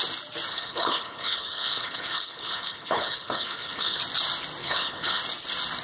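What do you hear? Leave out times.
Dry red chillies with coriander, cumin and fenugreek seeds sizzling in a little oil in a kadai, with a steady hiss. A wooden spatula stirs them, scraping and tapping against the pan a few times.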